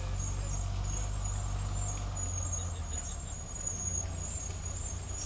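WWII German light half-track's engine running as it drives past, a deep rumble loudest over the first half and easing off toward the end, with a thin high squeal coming and going on top.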